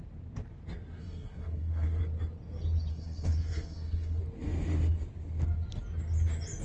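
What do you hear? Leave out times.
Small wild birds chirping.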